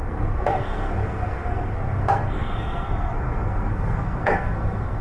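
A metal spoon stirring paneer pieces through thick tomato gravy in a metal pan, clinking sharply against the pan three times, over a steady low hum.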